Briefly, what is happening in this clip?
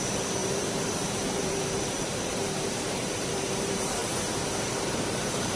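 Double-head blown-film extrusion machine running: a steady rush of air and motor hum from its cooling blowers and extruder drive motors, with a faint high whine held throughout.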